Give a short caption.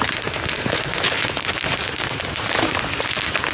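Small wood campfire crackling.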